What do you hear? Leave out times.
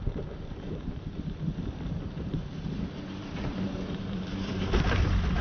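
Wind buffeting the microphone on a moving high-speed six-pack chairlift.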